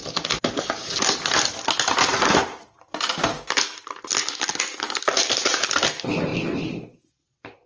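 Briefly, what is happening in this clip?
Clear plastic blister packaging being cut open and handled, crackling and crinkling in two long stretches as an action figure is pried out of its tray.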